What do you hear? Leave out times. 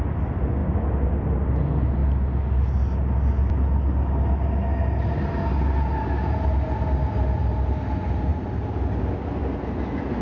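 Freight train passing close by.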